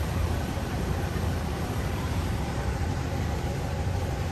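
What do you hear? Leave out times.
Thames Clippers riverboat's engines running steadily under way, heard on board as a deep, even rumble with a faint hum and rushing noise over it.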